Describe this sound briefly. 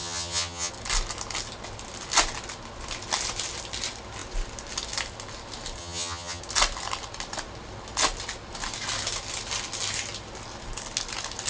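Packaging of a box of Upper Deck Synergy hockey cards being torn open and crinkled by hand: scattered short crackles, tears and small taps, a few of them sharper and louder.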